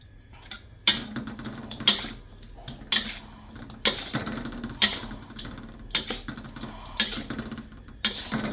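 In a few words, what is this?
wok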